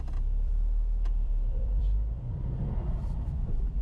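Cabin sound of a Seat Ibiza's 1.8 20-valve turbocharged four-cylinder engine and road rumble as the car pulls forward in traffic. The engine note rises over the last couple of seconds.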